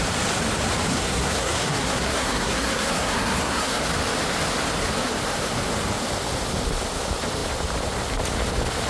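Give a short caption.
Steady rushing of a waterfall, a constant full noise of falling water with an uneven low rumble underneath.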